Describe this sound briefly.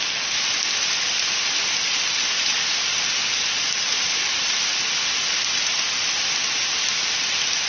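Small hailstones falling steadily on moss and rock: a dense hissing patter with many small sharp ticks from individual stones.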